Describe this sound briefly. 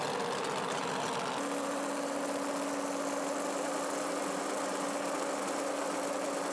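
Turbocharged Pro Extreme drag car engine running loud and steady at high rpm on the starting line.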